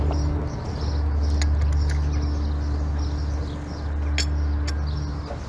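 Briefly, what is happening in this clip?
Small songbirds chirping over and over.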